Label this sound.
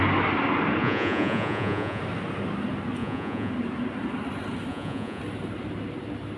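vehicle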